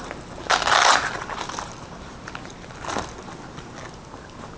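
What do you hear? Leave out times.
Crinkling, crunching handling noise of plastic gear and cables worked by hand.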